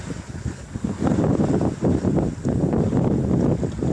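Wind on the sails and rigging of a Grand Soleil 34 sailing yacht under way, buffeting the microphone in uneven gusts that grow louder about a second in.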